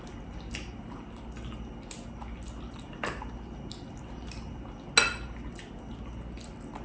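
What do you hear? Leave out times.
Cutlery clinking against a dish while eating.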